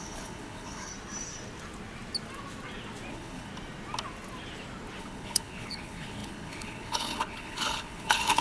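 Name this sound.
branch handling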